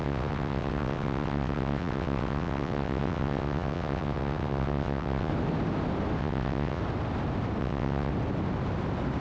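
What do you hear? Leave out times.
Harley-Davidson V-twin motorcycle engine running steadily at cruising speed, under a continuous rush of wind and road noise.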